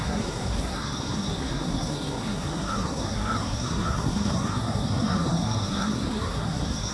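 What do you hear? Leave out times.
Birds calling.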